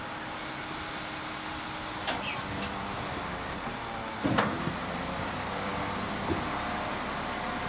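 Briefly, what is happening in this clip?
Heavy lorry's diesel engine running steadily.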